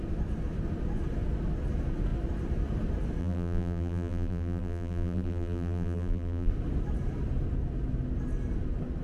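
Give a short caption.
Toyota 86's flat-four boxer engine running under way, heard from inside the cabin, its pitch repeatedly rising and falling with changes in engine speed over a steady rumble of road noise.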